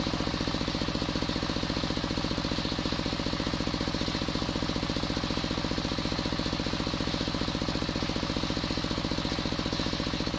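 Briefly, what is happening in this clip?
Circular sawmill's drive engine running steadily with a fast, even pulse, the large circular blade spinning free with no wood in the cut.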